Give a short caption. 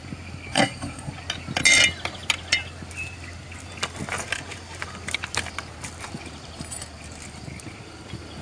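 Metal clanks and clinks of a cast-iron camp pot, its lid and wire bail handle being handled. There are a handful of sharp separate knocks.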